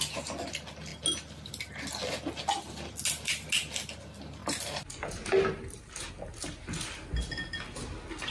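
Golgappas being eaten fast: crisp puri shells cracked open and crunched, with chewing and mouth sounds in short, irregular snaps and clicks.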